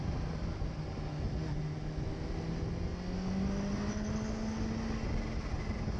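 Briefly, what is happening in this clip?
Sport motorcycle engine running under way, with wind noise. The engine note climbs and eases several times as the throttle is opened and closed.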